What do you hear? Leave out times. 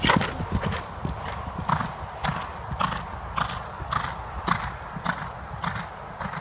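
Hoofbeats of a grey horse cantering on a sand arena surface, a steady run of regular strikes.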